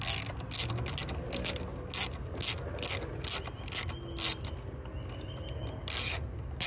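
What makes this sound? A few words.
ratchet wrench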